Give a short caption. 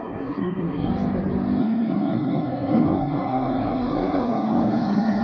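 Rally car engine on a gravel forest stage, heard approaching and growing steadily louder.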